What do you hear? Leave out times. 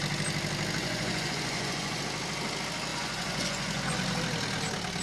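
Diesel engine of heavy construction machinery running steadily.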